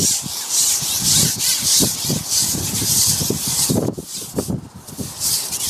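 Wind buffeting the microphone: irregular low gusts of noise with a hissing rustle above them.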